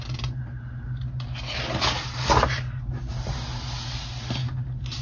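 A large paperback coloring book's page being turned, a paper swish and rustle about one and a half seconds in, then a hand sliding over the paper to smooth the new spread flat. A steady low hum runs underneath.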